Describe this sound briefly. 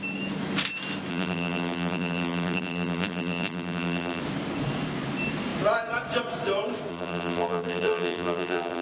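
A worker's boots, harness and gear knocking and scraping against timber and rock as he crawls through a low opening in a mine inset, over a steady low machine hum.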